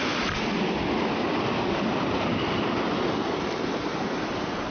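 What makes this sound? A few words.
spillway water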